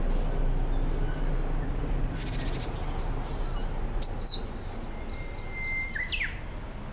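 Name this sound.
tit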